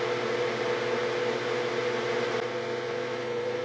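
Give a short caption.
Metal lathe running and taking a light four-thousandths finishing cut on a tapered pin: a steady mechanical hum with one strong tone.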